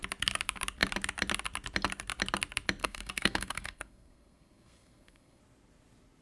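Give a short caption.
Fast, continuous typing on a NuPhy Halo65 mechanical keyboard fitted with tactile Gateron G Pro Brown switches: a dense run of keystrokes.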